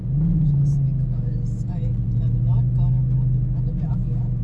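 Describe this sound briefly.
Lamborghini engine heard from inside the cabin as the car is driven.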